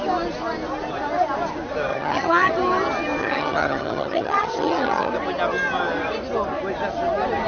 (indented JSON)
{
  "title": "lisbon goethe institut - children party",
  "date": "2010-07-02 18:00:00",
  "description": "party with many children in the garden of goethe institute.",
  "latitude": "38.72",
  "longitude": "-9.14",
  "altitude": "69",
  "timezone": "Europe/Lisbon"
}